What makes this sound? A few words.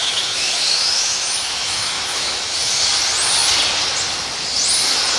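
RC truck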